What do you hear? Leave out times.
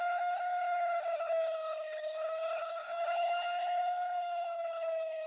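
Federal Signal 2001-SRNB rotating electromechanical siren sounding a fast wail.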